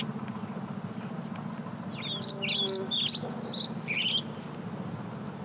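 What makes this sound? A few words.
bird, tractor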